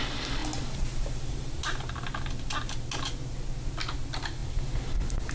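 Irregular clicks and taps of typing on a computer keyboard, over a steady low hum.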